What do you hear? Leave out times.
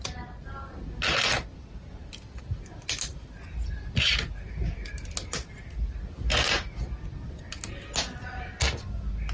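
Loose plastic Lego pieces clicking and rattling as they are rummaged through and picked out of a pile, with irregular sharp clicks, some louder than others.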